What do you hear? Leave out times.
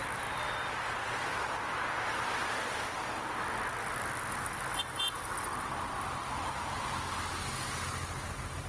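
Road traffic noise: cars passing along a multi-lane road.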